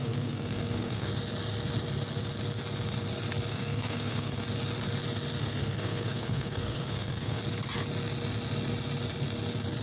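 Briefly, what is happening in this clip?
A utensil stirs and scrapes in a ceramic bowl, mixing flour, egg and mashed banana into pancake batter, with many irregular clicks and scrapes. After a short quieter pause, butter starts sizzling in a frying pan.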